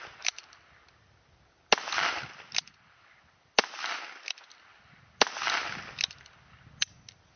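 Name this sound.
revolver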